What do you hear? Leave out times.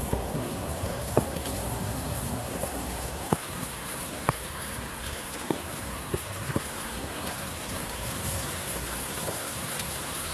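Heavy rain falling steadily, hissing on pavement.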